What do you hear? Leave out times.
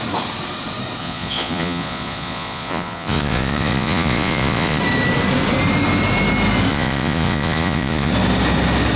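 PAZ 320414-14 bus.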